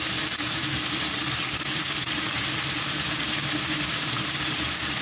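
Shrimp, chopped garlic and smoked mackerel frying in oil in a nonstick pan: a steady, even sizzle.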